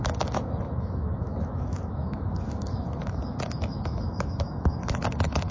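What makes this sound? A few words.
crow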